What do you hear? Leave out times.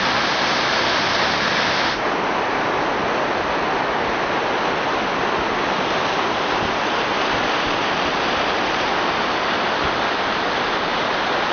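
Steady roar of a waterfall and rushing water.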